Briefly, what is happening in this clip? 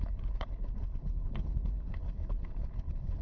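Car driving on an unpaved dirt road, heard from inside the cabin: a steady low rumble of tyres and engine.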